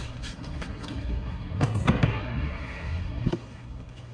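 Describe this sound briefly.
Several sharp knocks and clatters of parts being handled.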